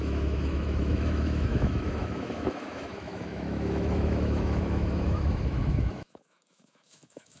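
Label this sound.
horse hooves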